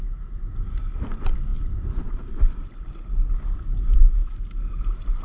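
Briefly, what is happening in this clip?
Water sloshing and splashing against a stand-up paddleboard as it rides over sea waves, with a low wind rumble on the microphone.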